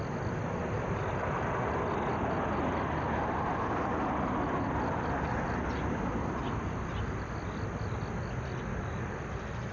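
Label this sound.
cricket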